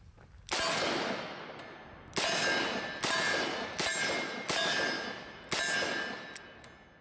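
Six shots from a Smith & Wesson 629 5-inch .44 Magnum revolver. Each shot is followed by the ringing clang of a struck steel target. The first shot stands alone, and the other five follow about one every second.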